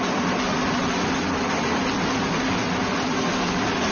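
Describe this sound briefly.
Many dhak drums played together in a procession, blending into a loud, steady, dense din.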